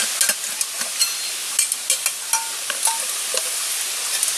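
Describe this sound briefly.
Stainless steel camp cook pots clinking and knocking as they are handled and unpacked, a few knocks ringing briefly, over the faint crackle and hiss of a small twig-stove fire.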